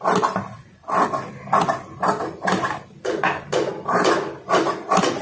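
Cloth and sewing tools being handled: a string of irregular rustles and light knocks, about two a second.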